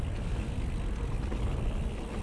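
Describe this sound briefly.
Mountain bike being ridden on a dirt trail, recorded on a GoPro: tyre noise and scattered rattles and clicks from the bike.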